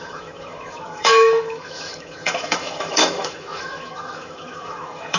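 A metal serving utensil clinking against a metal cooking pot as rice is spooned into it: one sharp ringing clink about half a second in, then a few lighter knocks.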